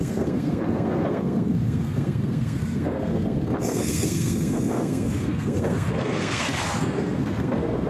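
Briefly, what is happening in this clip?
Steady, loud wind rush buffeting the microphone of a camera carried on a bicycle coasting fast downhill on an asphalt road.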